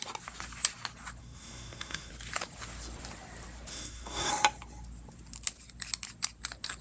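Light clicks and taps of a fountain pen being taken apart by hand, with its parts set down on a wooden board.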